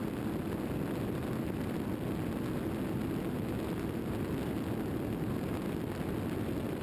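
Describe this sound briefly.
Light aircraft's engine droning steadily in flight, heavily buried under wind rush on an outside-mounted microphone.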